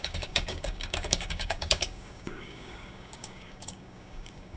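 Computer keyboard typing: a quick run of keystrokes for about two seconds, thinning to a few scattered clicks after that.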